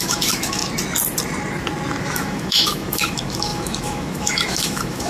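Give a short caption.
Close-up chewing and wet mouth sounds of someone eating spicy chicken feet by hand: many small smacking clicks.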